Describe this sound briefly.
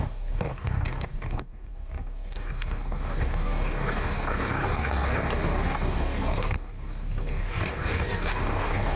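Underwater running of a mini submarine, heard through the camera's waterproof housing: a steady low hum with rushing water and streams of bubbles.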